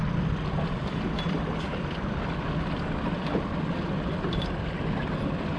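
Boat's outboard motor running steadily with a low hum, with a few faint clicks over it.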